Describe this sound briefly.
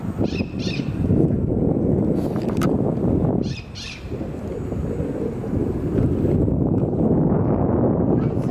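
Wind rumbling on a moving camera's microphone, a steady low rumble.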